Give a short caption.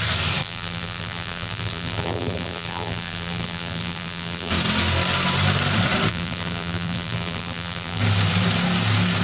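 Onions and spice pastes sizzling in oil in a nonstick karahi, stirred and scraped with a wooden spoon, with scattered light knocks of the spoon against the pan. This is the masala being fried down (koshano) before the liver goes in.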